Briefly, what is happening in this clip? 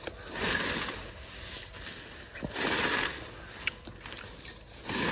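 Long-handled sickle swung through a stand of leafy green fodder, each stroke a swishing cut through the stems, about four strokes at an even pace.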